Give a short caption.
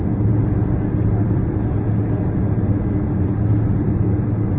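Boeing 767 jet engines and runway rumble heard inside the passenger cabin during the takeoff roll: a loud, steady deep roar with a low hum running through it.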